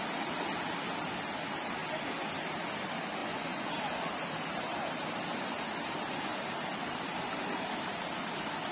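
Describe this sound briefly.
River water cascading over low rock ledges: a steady, even rush.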